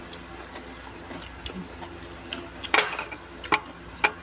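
Mukbang eating sounds: scattered crunches and clicks from chewing and handling crispy fried food and dishes, with a louder crackly crunch about three seconds in.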